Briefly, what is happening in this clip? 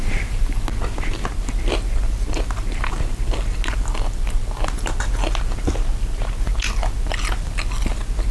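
Close-miked chewing and biting of food eaten by hand: scattered small clicks and crunches of the mouth on food, with a steady low hum underneath.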